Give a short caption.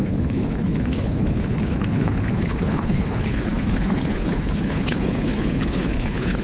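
Wind buffeting the microphone of an on-board camera on a moving bicycle, a loud steady rumble.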